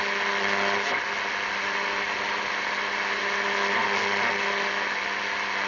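Grundig Ocean Boy 210 radio's loudspeaker giving steady static hiss with a low buzz, tuned between stations during a band scan.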